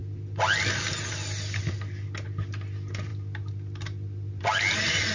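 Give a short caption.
Electric hand mixer running, its twin beaters churning chunks of butter with sweetened milk to make buttercream. The motor hums steadily.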